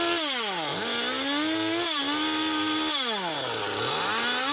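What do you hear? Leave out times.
Stihl two-stroke gas chainsaw rounding and shaping wood, revving up and down over and over.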